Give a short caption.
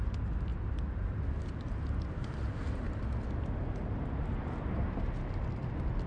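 Steady rumble of city road traffic.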